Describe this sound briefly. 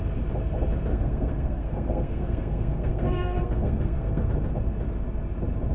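Passenger train running steadily along the track, a continuous low rumble with scattered light clicks of the wheels and carriage.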